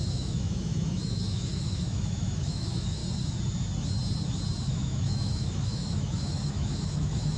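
Outdoor ambience: a steady low rumble under a high, pulsing drone that swells and dips every second or so.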